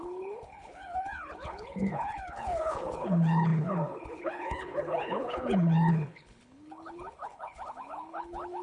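Spotted hyenas calling at a kill: for about six seconds a tangle of squeals and rising and falling cries with low groans, then rising whoops about every second and a half over a fast chatter of short notes, about eight a second.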